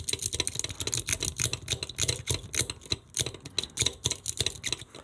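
Steel lock pick jiggled back and forth in the keyway of a 1980s Assa bike lock under very heavy tension, making rapid, irregular metallic clicking and rattling. The heavy tension is there to overcome the spring tension on the lock's sliders.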